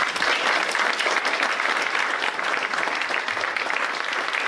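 Audience applauding, a dense clatter of many hands clapping that breaks out suddenly and holds steady.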